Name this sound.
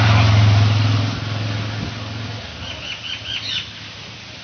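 engine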